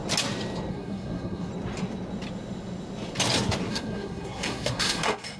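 Scattered gunshots: one about half a second in, then several more in irregular succession from about three and a half seconds, over a steady low drone.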